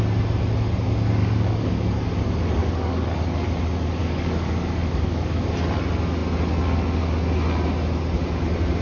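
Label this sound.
engine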